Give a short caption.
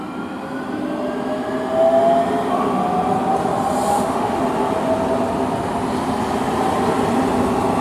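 Electric multiple unit ELT 205 pulling away from a stop.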